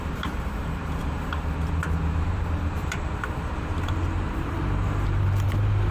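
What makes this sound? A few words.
hand tools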